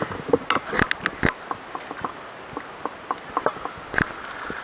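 Handling noise from a handheld camera: irregular clicks and taps of fingers shifting on the body, the sharpest about a second in, half a second later, and again near the end.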